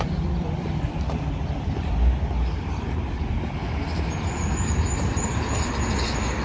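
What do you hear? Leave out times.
Road traffic on a busy city street: a steady rumble of passing cars.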